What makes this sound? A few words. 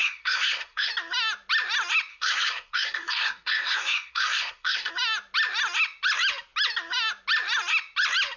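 dog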